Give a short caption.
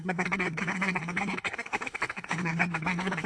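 Duck calls blown in quick succession: rapid chuckling and quacking, used to pull in circling ducks, with a steady low drone underneath that breaks off several times.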